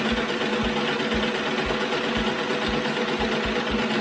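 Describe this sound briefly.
1948 Singer 15-90 electric sewing machine running steadily at speed, sewing a straight stitch through fabric.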